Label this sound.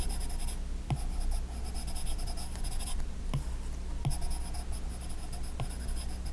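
stylus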